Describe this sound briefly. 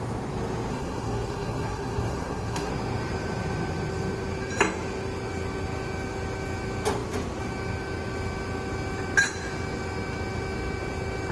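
DoAll C-9V 12-inch horizontal band saw running with a steady motor hum and whine, with several sharp metallic knocks as steel stock is handled on its table.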